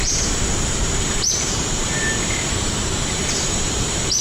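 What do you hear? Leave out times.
Outdoor ambience.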